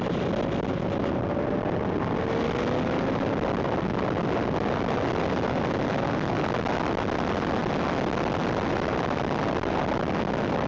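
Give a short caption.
Loud, steady wind noise buffeting a handlebar-mounted camera's microphone on a moving 1991 Suzuki GSX 750 F Katana. The bike's inline-four engine is faintly heard beneath the wind.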